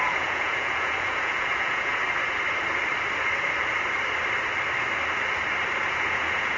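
A steady, even hiss with no distinct events, strongest in the upper-middle range, and a short faint whistle right at the start.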